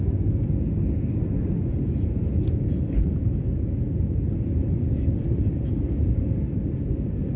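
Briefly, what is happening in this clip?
Cabin noise of an Airbus A320-family airliner taking off: a steady, deep rumble of the jet engines at takeoff thrust and the runway roll.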